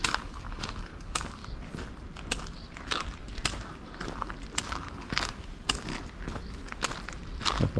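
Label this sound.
footsteps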